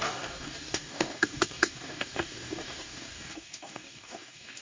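Chickens clucking: a quick run of about six short, sharp calls between one and two and a half seconds in.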